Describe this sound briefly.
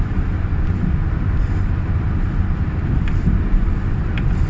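Interior of a moving city bus: a steady low drone of engine and road noise, with scattered small rattles and clicks.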